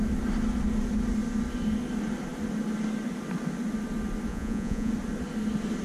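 Steady mechanical hum with a low droning pitch and faint higher tones, over a low rumble that weakens about halfway through.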